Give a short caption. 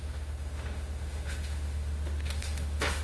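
Eraser wiping a whiteboard, with a few sharp clicks and knocks as magnetic markers are taken off and set back on the board.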